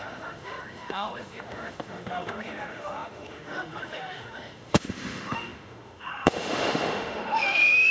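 A consumer artillery-shell firework fired from a mortar tube: a sharp bang about four and a half seconds in, then a second sharp bang a second and a half later, followed by about a second of hiss, amid people chatting.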